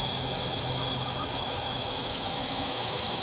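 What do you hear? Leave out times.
Steady, high-pitched insect chorus.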